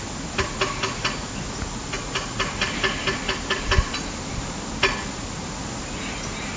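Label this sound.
paintbrush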